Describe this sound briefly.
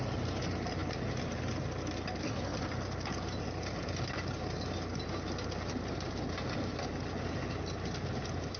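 Tractor diesel engine running steadily under load while driving a Sonalika Challenger rotavator, its blades churning through the soil, with scattered knocks and clatter.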